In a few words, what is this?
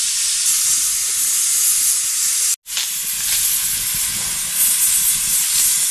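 frying food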